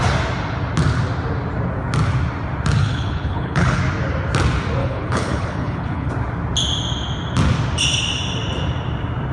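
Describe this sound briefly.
Basketball bouncing on a hardwood gym floor, a dozen or so irregular thumps that echo in the hall.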